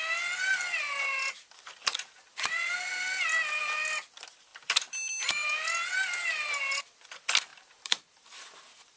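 CTD-200 series card dispenser mechanism feeding out cards one at a time: its motor whines in three runs of about a second and a half each, wavering a little in pitch, with sharp clicks between runs as each card is pushed out.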